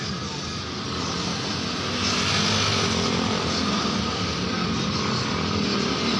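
A motor vehicle engine running steadily.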